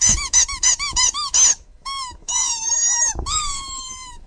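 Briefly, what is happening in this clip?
Rubber squeaky toy squeaked over and over, with its pitch wobbling up and down.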